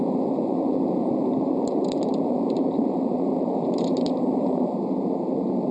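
Steady outdoor background noise, even and unbroken, with a few faint short high clicks about two seconds in and again about four seconds in.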